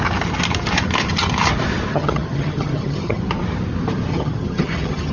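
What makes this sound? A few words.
packaging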